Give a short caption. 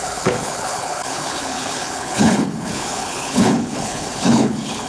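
Somerset & Dorset Joint Railway 7F 2-8-0 steam locomotive No. 88 pulling away with its train. First there is a steady hiss of steam.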